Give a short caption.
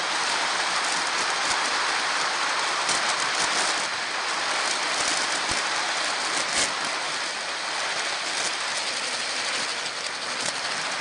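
Riding noise of a bicycle on a paved path: a steady hiss of tyres and moving air, with scattered clicks and rattles from the bike.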